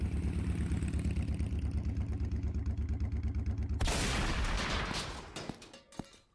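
An engine running steadily with a rapid pulse, then a single loud gunshot about three and a half seconds in that echoes and dies away over about two seconds, with two faint clicks as it fades.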